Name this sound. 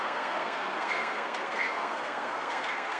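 rolling shutter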